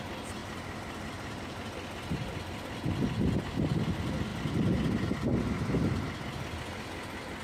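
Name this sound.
rustling grass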